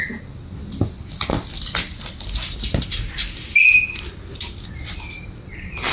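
A Shiba Inu puppy playing with a plush toy: scattered light clicks and rustling as it paws and chews, with brief high squeaks at the very start and about three and a half seconds in.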